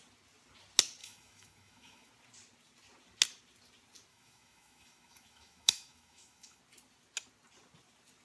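Hand-held pressure flaker notching a stone arrowhead, each flake snapping off with a sharp click: three loud clicks about two and a half seconds apart, then a fainter one near the end.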